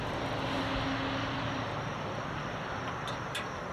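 Steady background engine noise that slowly fades, with a single sharp click about three and a half seconds in.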